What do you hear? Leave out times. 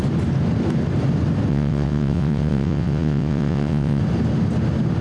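Steady cabin drone of a Boeing 767-300 airliner descending on approach: engine and airflow noise heard from a seat over the wing, with a low hum underneath.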